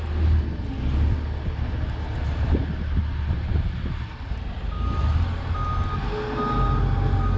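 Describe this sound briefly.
A heavy vehicle's engine rumbling steadily.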